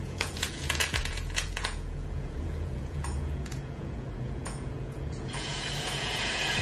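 Hot oil crackling and popping on the scallions, parsley and skin of a steamed fish, the pops thinning out to a few. About five and a half seconds in, a steady sizzle starts as liquid is poured into the hot saucepan.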